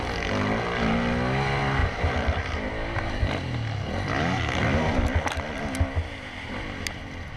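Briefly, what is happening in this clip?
Motocross bike engine heard from a camera mounted on the bike, revving hard and repeatedly rising and falling in pitch as the rider shifts and throttles through the dirt track, with short thumps over the ground.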